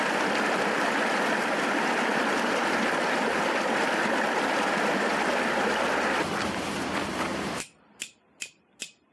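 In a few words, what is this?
stream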